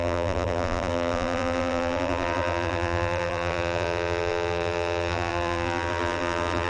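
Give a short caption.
Suzuki GSX-R 750's inline-four engine heard from the rider's seat, rising and falling in pitch as the throttle is opened and closed through corners.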